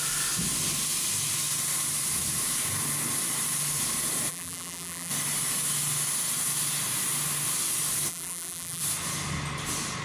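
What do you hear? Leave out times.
Compressed-air spray gun applying ML anti-corrosion compound into the body's hidden cavities: a series of short hisses.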